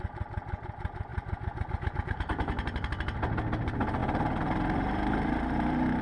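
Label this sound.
wood chipper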